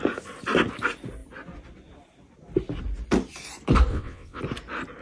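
Husky panting in short, uneven noisy breaths during a game of fetch, with a few sudden knocks and thumps, the loudest about four seconds in.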